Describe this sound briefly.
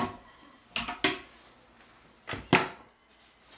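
Toilet seat being popped off its hinges on a porcelain toilet bowl and handled: a series of sharp clacks and knocks.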